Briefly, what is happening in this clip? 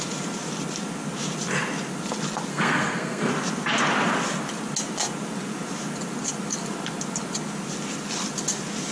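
Hands handling a small camping gas canister in a woven fabric cover and threading a compact folding backpacking stove onto it: scattered clicks, taps and brief fabric rustles over steady low background noise.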